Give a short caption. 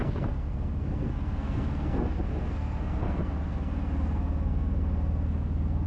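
A tuk tuk's small engine runs steadily as it drives along a city street, with road and wind noise.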